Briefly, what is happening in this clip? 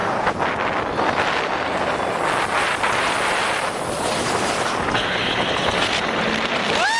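Cheetah Hunt roller coaster ride heard from the front seat: a loud, steady rush of wind and train noise.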